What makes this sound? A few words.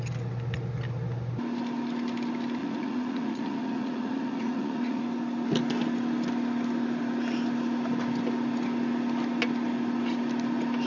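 socket wrench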